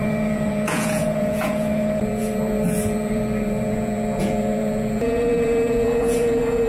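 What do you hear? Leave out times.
Dough-sheeting machine running with a steady motor hum as a noodle dough sheet feeds through its rollers and winds onto a roll. The hum's pitch shifts a few times, and a few light knocks come through.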